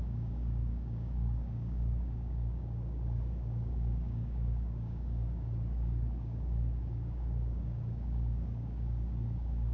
Crewe St, Seahouses, UK - Grey Seal Cruise ...
Grey Seal cruise ... entering Sea Houses harbour ... background noise ... lavalier mics clipped to baseball cap ...
6 November 2018, 13:20